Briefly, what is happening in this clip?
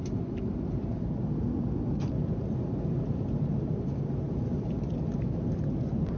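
Steady low drone of a jet airliner's cabin in flight, with a few faint short clicks over it.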